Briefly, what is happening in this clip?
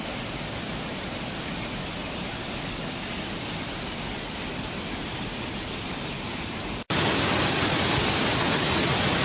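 Waterfall: a steady rush of falling water.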